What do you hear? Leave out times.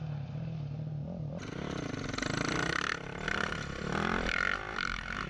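The 2008 Honda CRF450R's single-cylinder four-stroke engine heard from a distance, running at a steady low pitch as the bike comes down a steep hill.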